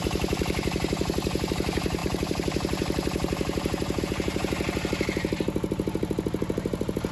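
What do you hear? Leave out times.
Homemade circular-saw sawmill running under power, a steady engine drone with a hiss from the blade cutting a teak beam.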